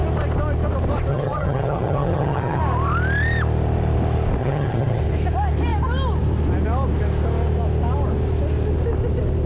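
A small outboard motor drives an inflatable boat at speed with a steady drone. Voices call out over it, one with a rising cry about two and a half seconds in.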